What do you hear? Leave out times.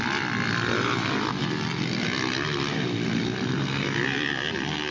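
Several underbone motorcycles' small engines running hard at high revs, their overlapping notes rising and falling as they accelerate and change gear.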